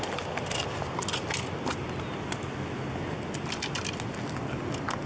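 A chain pickerel flopping on concrete while being unhooked: a string of short, sharp, irregular taps and clicks over a steady rushing background.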